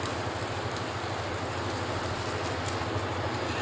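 Steady, even hiss of a chapati cooking on a hot dry tawa over a gas burner.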